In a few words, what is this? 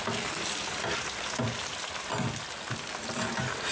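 frying potatoes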